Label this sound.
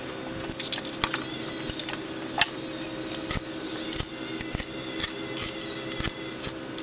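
hand tools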